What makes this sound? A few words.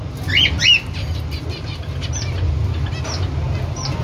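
cockatiel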